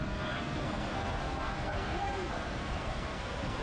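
Sea surf washing over a rocky reef, heard as a steady rushing, with wind buffeting the microphone.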